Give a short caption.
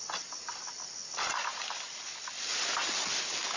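Egrek, a pole-mounted steel harvesting sickle, hacking at oil palm frond stalks: a handful of sharp cutting strokes spread out.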